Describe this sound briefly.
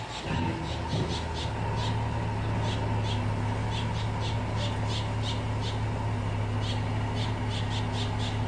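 Pickup truck's engine running steadily as it strains on a rope pulling a cement block.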